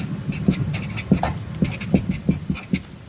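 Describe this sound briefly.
Felt-tip marker writing on paper: a quick, irregular run of short scratching strokes as numbers are written.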